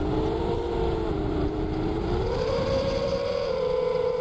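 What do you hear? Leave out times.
RC plane's motor and propeller droning in flight, the pitch rising and falling slowly as the throttle and airspeed change, over a low rush of wind on the microphone.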